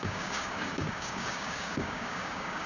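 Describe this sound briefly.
Sharp clicks and knocks as a toothpaste bottle cap and toothbrush are handled.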